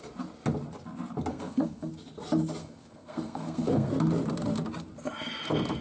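Irregular knocks and scrapes of a black plastic draft-inducer blower housing, a Fasco A170, being handled and pushed up against a furnace's sheet-metal cabinet and vent pipe while it is test-fitted. The loudest bumps come about three and a half seconds in and again about five and a half seconds in.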